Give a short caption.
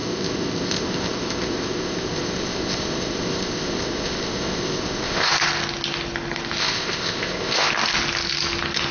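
Slime being squeezed and pressed by hand.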